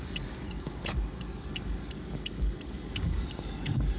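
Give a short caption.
Car driving on a wet road, heard from inside the cabin: a steady low road-and-engine rumble with scattered light ticks and a few dull thumps.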